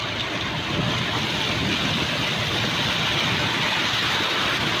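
Steady rushing and splashing of floodwater churned up by a vehicle riding through a flooded street, a little louder near the end.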